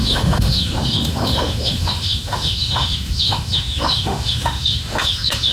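Chickens peeping: a steady run of short, high chirps, about four a second. Underneath, water splashes and a metal ladle clinks as it scoops in a bucket of water.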